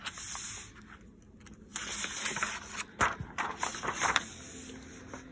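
Pages of a hardcover picture book being turned by hand: paper rustling and scraping in two stretches, a short one near the start and a longer one from about two seconds in, with a few sharp taps as the page falls.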